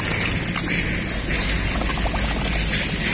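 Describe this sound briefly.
Bare hands squelching and scooping through wet paddy mud, with small wet clicks and muddy water trickling.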